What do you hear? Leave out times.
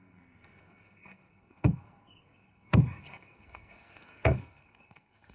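Axe blows chopping into a tree trunk.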